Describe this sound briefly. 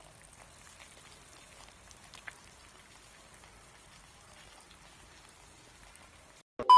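Pot of pork nilaga simmering: faint, steady bubbling with light scattered crackles.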